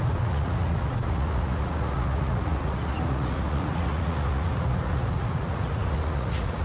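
Steady outdoor background noise by a fishing pond: a low rumble with a few faint high chirps, and one brief click about six seconds in.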